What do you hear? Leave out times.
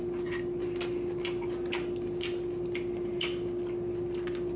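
Close-miked eating sounds.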